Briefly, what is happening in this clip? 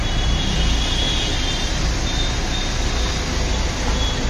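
Steady low rumbling noise, with faint high whistle tones coming and going.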